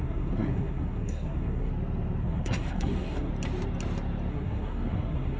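Steady low hum of a car's engine and road noise heard inside the cabin, with a few faint light clicks about halfway through.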